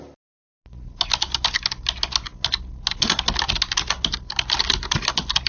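Computer keyboard typing: rapid, irregular key clicks that start about half a second in, after a brief silence.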